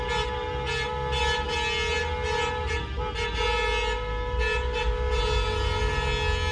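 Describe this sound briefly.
Several car horns honking at once, held long and overlapping into a steady chorus with brief gaps, over the low rumble of the car driving, heard from inside the car.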